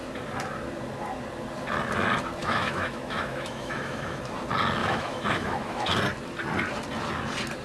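Husky puppy growling in play while tugging a toy, with louder bursts about one and a half, four and a half and six seconds in.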